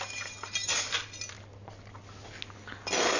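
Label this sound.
pressure sprayer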